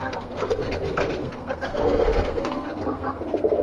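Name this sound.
pigeon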